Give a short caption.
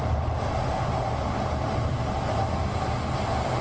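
Kawasaki Ninja 1000SX ridden at a steady cruising speed: its inline-four engine drones under a steady rush of wind on the camera microphone, with no revving or gear changes.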